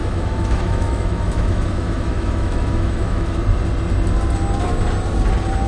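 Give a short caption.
Interior of a small shuttle bus on the move: a steady low rumble from the engine and road.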